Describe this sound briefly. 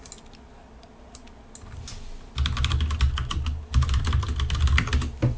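Typing on a computer keyboard.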